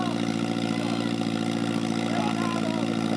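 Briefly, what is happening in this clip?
Portable fire pump's engine revving up and running steadily at high revs while it pumps water through the attack hoses.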